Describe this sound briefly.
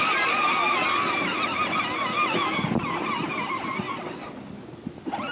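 Electric motor and gearbox of a battery-powered John Deere ride-on toy tractor whining with a wavering pitch as it drives over grass, fading as it moves away.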